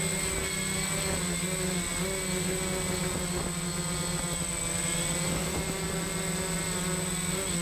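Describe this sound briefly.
DJI Phantom quadcopter's motors and propellers whining steadily, recorded by the GoPro mounted on the drone itself.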